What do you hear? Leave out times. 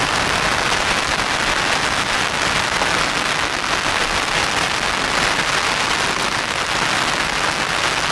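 Heavy monsoon rain falling steadily: a dense, even hiss of rain on the ground and water, unbroken throughout.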